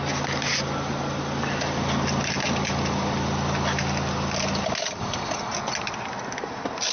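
2001 Acura 1.7 EL's 1.7-litre four-cylinder engine idling steadily, then switched off about four and a half seconds in. Keys jangle and click in the ignition around the shut-off.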